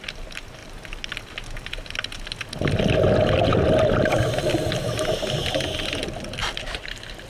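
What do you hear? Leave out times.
Scuba diver breathing through a regulator, heard underwater.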